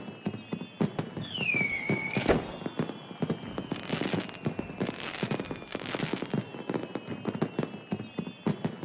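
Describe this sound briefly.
Fireworks going off, with dense crackling and popping throughout.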